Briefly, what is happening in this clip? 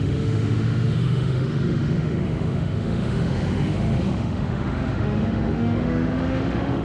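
Motorcycle engines accelerating away, their pitch rising and falling several times.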